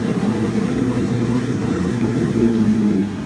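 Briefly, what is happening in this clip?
MTU Onsite Energy diesel standby generator running steadily.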